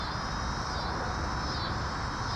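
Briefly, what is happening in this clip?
Steady low outdoor rumble.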